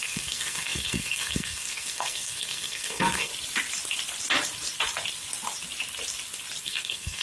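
Chopped garlic, diced onion and green chillies sizzling in hot oil in a non-stick pan: a steady frying hiss with scattered pops and crackles.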